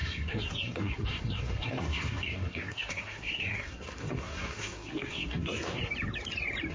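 Small waves lapping and slapping against a skiff's hull, with many short, high-pitched squeaky cries that fall in pitch, several a second.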